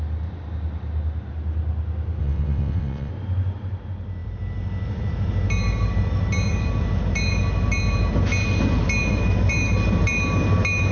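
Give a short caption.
Rocky Mountaineer passenger train led by EMD GP40-2W and GP40-2 diesel locomotives, with a low diesel rumble as it approaches.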